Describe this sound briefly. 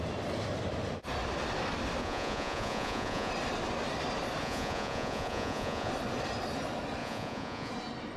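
Double-stack intermodal freight train rolling past: steady rumble and clatter of wheels on rail.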